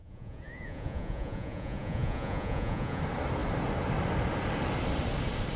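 Small waves washing onto a sandy beach, with wind buffeting the microphone, fading in over the first second. A single short high chirp sounds near the start.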